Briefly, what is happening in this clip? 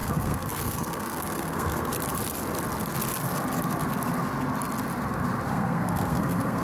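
Wind in a snowstorm buffeting the microphone.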